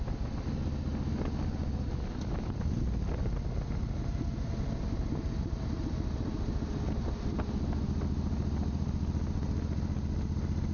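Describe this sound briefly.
Motorcycle engine running while riding at road speed.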